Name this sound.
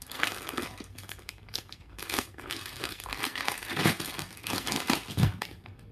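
plastic wrapping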